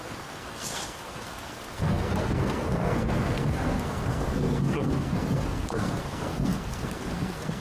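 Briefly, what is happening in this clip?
Rain falling steadily.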